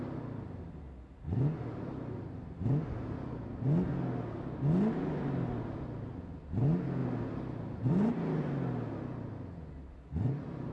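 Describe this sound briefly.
Mercedes-Benz W126 560SEL's M117 V8 through a loud aftermarket MEC Design 'Earthquake' exhaust, blipped repeatedly while standing still: about a dozen quick revs, each rising sharply and falling back to idle.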